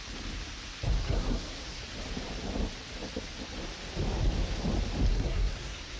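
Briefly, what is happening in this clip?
Steady rain with rolling thunder.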